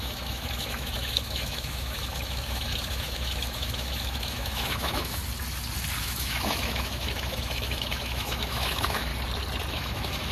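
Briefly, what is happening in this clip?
Water spraying from a hose onto a pig and the wet, muddy straw of its pen: a steady hiss and splatter that keeps on without a break.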